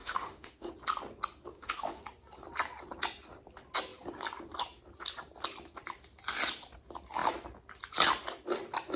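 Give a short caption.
Close-miked eating sounds of a person eating rice and egg curry by hand: many short, wet, irregular clicks of chewing and smacking, with the squish of fingers working rice into curry.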